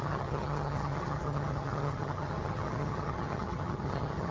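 AEC Routemaster double-decker bus's diesel engine running as the bus drives along, heard from inside the bus: a steady, even low rumble with road and body noise.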